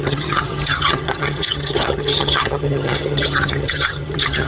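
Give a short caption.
Thick, feathery freezer frost being crunched and scraped.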